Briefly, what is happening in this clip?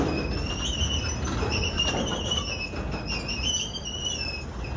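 Freight cars rolling slowly past on steel wheels.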